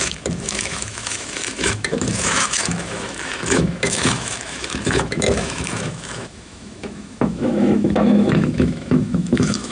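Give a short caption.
Hands kneading and mixing thick slime packed with foam beads and glitter in a glass dish: sticky squishing with dense crackling and popping.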